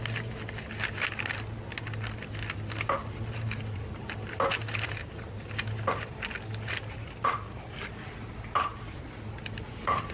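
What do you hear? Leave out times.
Fillet knife slicing the skin off a fish fillet on a wooden cutting board. Scratchy scraping and small clicks come first.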